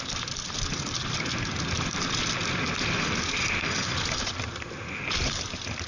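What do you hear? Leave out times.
Mountain bike rolling fast down a loose dirt and gravel trail: a continuous gritty rush of tyres over stones and wind, with clicks and rattles from the bike over the bumps.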